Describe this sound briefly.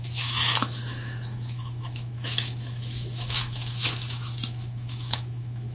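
Paper quilling strips rustling and scraping as they are handled, slid against one another and lined up by hand, with a few soft clicks of tweezers, in short scratchy bursts.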